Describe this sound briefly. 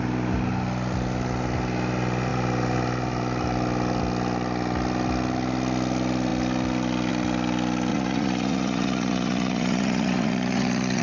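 Escort tractor's diesel engine running steadily under load as it drives through loose sand.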